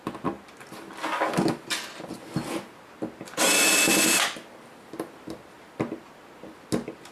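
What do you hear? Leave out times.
Electric screwdriver running in three short steady bursts.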